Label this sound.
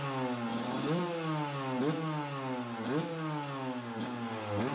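motorcycle engine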